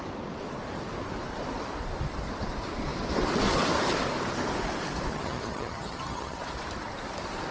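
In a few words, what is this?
sea waves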